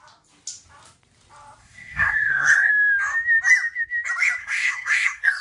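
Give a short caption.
White-crested laughingthrush calling: a run of sharp chips.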